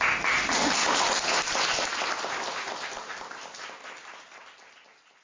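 Audience applauding, the claps loudest at the start and fading out to silence near the end.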